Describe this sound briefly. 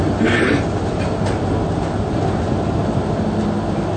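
Cabin noise inside a moving bus.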